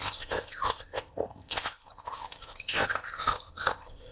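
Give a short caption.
Ice being bitten off a tray-shaped block of frozen cubes and chewed: a dense, unbroken run of sharp cracks and crunches.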